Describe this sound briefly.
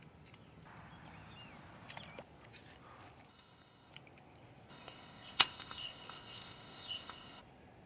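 A baitcasting reel and rod being handled.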